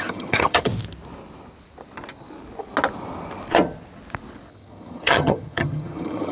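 Several sharp clicks and knocks from a rooftop tent's rain fly and spring poles being pulled out and fitted, the loudest two about three and a half and five seconds in.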